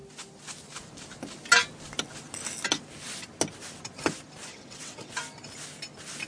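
Metal trowels scraping and clinking on dry stone and packed soil: a string of short taps and scrapes about a second apart, one longer scrape near one and a half seconds in.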